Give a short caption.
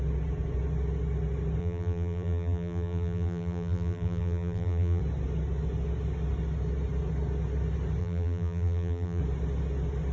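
Pushback tug's engine running steadily as it tows an Airbus A320 on a towbar, heard from inside the tug's cab.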